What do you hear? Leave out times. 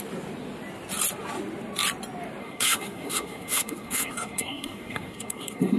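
Red onion being cut on a boti, the upright curved blade fixed to a wooden base.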